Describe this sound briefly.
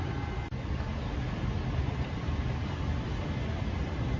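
Steady outdoor city ambience on a rooftop: a constant low rumble with an even hiss over it, and faint voices of people nearby.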